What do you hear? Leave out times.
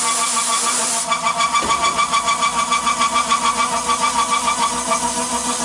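A 4-inch side milling cutter on a Tormach PCNC 1100 slotting an aluminium heat sink: a steady machining whine with several pitched tones, under the hiss of a compressed-air blow gun aimed at the cutter.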